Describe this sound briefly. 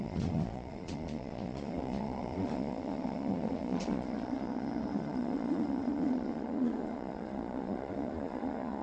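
A Bernina-line metre-gauge train, heard from the cab, rolling along with a steady rumble of wheels on rail and occasional sharp clicks.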